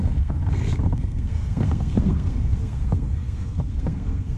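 Wind buffeting the microphone with an uneven low rumble, over choppy water lapping against a kayak hull.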